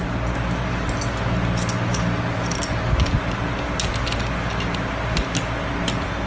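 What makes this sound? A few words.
lego bricks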